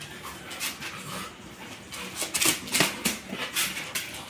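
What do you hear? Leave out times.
Two golden retrievers play-fighting, making short dog noises of rough play.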